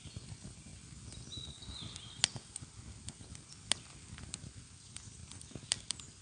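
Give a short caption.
Small wood fire of sticks in a fire pan crackling and popping irregularly, some pops sharp and loud. Faint high chirping calls now and then.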